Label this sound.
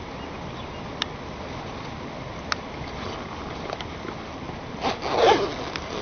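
zipper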